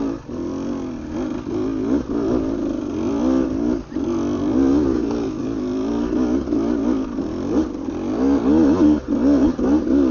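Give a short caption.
Beta 200RR two-stroke single-cylinder enduro motorcycle engine revving in first gear under load on a hill climb.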